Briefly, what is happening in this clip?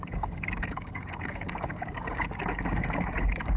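Water splashing and rushing along the bow of a sailboat under way, with wind on the microphone. The audio is sped up fourfold, so it comes out as a choppy, crackling hiss.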